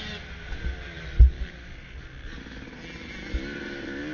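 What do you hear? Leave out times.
Suzuki RM250 single-cylinder two-stroke motocross engine revving hard and dropping off again and again as the rider accelerates and shuts off around the track. A few sharp knocks break through.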